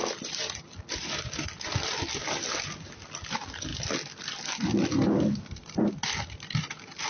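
Plastic bag and bubble-wrap packaging crinkling and rustling as it is handled, with two short, louder low sounds about five and six seconds in.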